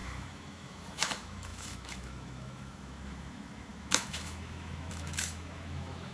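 A metal spoon clicking and tapping a few short times as desiccated coconut is spooned onto the cake, the loudest tap about three and a half seconds in, over a low steady hum.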